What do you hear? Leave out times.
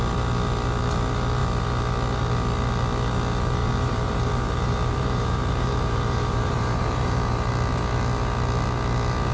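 Older Carrier heat pump package unit running, with compressor and condenser fan humming steadily.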